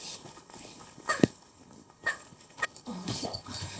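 Corgi puppy vocalizing in play: a few short high-pitched yelps with a sharp knock among them, then low grumbling play growls near the end.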